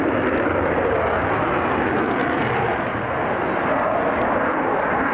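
Jet fighter's engine noise, a loud steady rush, as the fighter climbs straight up in an air display.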